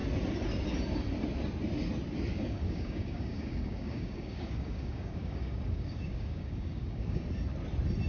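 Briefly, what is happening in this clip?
CSX freight train of tank cars rolling past: a steady low rumble of wheels on rail with a few sharp clicks.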